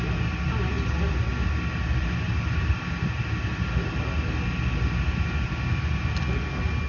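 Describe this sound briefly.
A steady low hum with several thin, steady high whining tones above it, and faint voices in the background.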